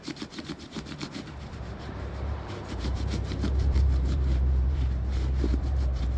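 A bare hand rubbing shoe cream into a leather jacket sleeve: quick, repeated scraping strokes, about six a second. A low rumble builds underneath from about two and a half seconds in.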